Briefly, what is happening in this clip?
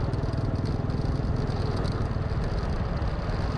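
A small vehicle engine running as the vehicle moves along a road, its low note rising and falling a few times, with wind rumbling on the microphone.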